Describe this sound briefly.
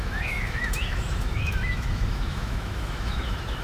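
Small birds chirping in short bouts of quick rising notes and trills over a steady low background rumble.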